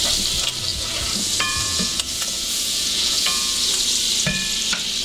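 Butter melting and sizzling in hot bacon grease in a cast-iron pot, while a wooden spoon stirs and scrapes the bottom and knocks against the pan now and then. A short steady whine sounds three times in the background.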